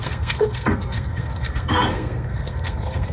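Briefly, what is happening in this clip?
Scattered light clicks and scrapes of a 13 mm socket being worked onto a starter bolt by feel. The socket keeps bottoming out against a cover and will not seat.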